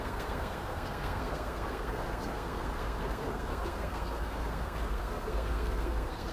Ein Tag an meinem Fenster - 2020-03-26